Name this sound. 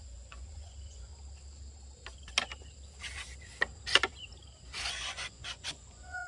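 bamboo strips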